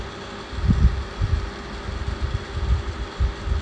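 Low, uneven rumble with irregular soft bumps and a faint steady hum underneath.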